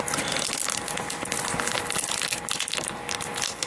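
Plastic mayonnaise packet crinkling with irregular sharp crackles as mayonnaise is squeezed out of it onto shredded cabbage.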